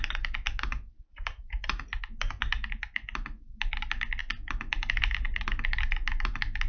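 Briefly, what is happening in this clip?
Continuous fast typing on a KBD67 Lite R2 custom mechanical keyboard with lubed Gazzew Boba U4T tactile switches, lubed PC stabilizers and PBT KAT Alpha keycaps, a deep, thocky stream of keystrokes.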